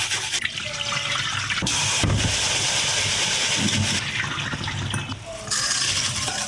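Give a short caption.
Kitchen tap water running into a stainless steel bowl as rice is rinsed in it, with short breaks in the flow.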